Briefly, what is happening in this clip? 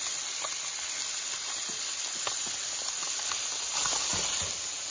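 Onions frying in olive oil in a skillet, sizzling steadily as crumbled silken extra firm tofu is dropped in by hand.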